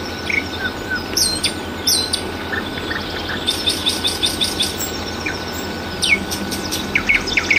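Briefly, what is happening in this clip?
Small songbirds calling faintly over light outdoor background noise.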